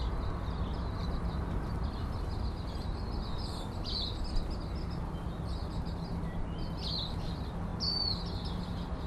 22 Adderley Terrace, Ravensbourne, DUNEDIN, New Zealand
Bellbirds, wax-eyes & a suburban Sunday orchestra